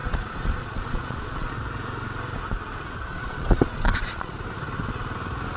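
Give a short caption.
Bajaj Dominar's single-cylinder engine running steadily as the motorcycle is ridden along at low speed.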